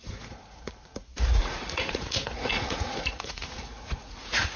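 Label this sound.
knocks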